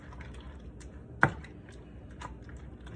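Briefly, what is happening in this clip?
A fork stirring pasta in a creamy soup-and-broth mixture in a glass baking dish: soft wet stirring with several sharp clicks of the fork against the glass.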